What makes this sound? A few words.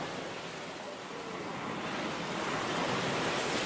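noise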